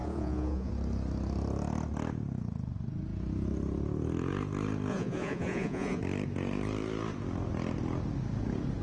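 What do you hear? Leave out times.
ATV engine running under way, its pitch rising and falling with the throttle.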